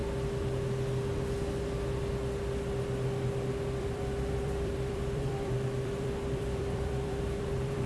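Steady mechanical hum with a constant mid-pitched tone over an even low rumble.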